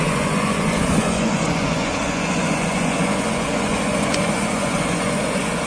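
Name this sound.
tractor engine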